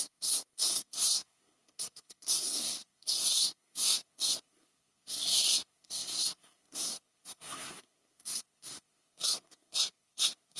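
Person Special Solingen straight razor scraping through lathered stubble on the jaw and neck in short strokes, about two a second, each a brief rasp, on the first pass of the shave.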